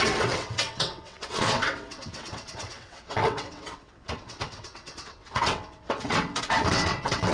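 Sheet-metal oven bottom panel clanking and scraping against the oven cavity as it is lifted and worked out from under the front lip. Irregular sharp metal knocks, the loudest about one and a half seconds in and a quick run of them near the end.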